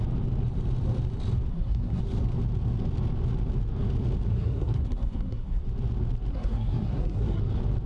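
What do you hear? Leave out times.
Car driving at highway speed on a rain-wet road: steady engine and tyre noise heard from inside the cabin, strongest in the low end.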